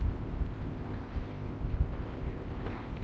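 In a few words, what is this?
outboard motor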